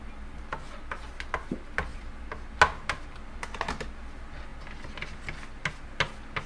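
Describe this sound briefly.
Metal fork tapping and scraping on a metal pan and in a bowl as beaten egg is dabbed along the edges of an egg roll wrapper to seal it.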